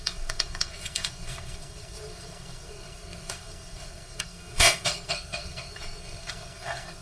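Small clicks and ticks of a handheld Wonder Bible audio player and its cord being handled and fiddled with, with one loud, sharp snap about four and a half seconds in.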